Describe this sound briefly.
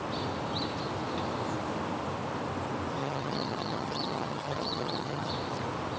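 Short high chirps of small birds, repeated in little clusters, over a steady background rush of city noise.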